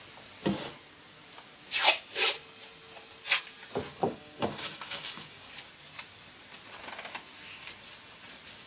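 Scattered knocks and rubbing sounds: about seven sharp knocks in the first five seconds, then only faint ones.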